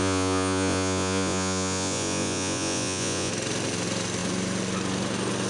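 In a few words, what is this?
lawn mower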